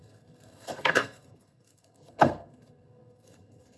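A white cardboard phone box being pulled apart and handled: a short scraping slide about a second in, then a single sharp knock as the box is set down on a hard tabletop.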